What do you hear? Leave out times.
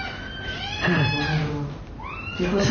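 Domestic cat meowing several times, faintly: short calls that bend in pitch, the last one rising.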